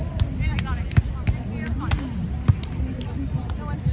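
A beach volleyball struck hard by an open hand in a jump serve: one sharp slap just after the start. Several fainter slaps of the ball being played in the rally follow, over distant voices.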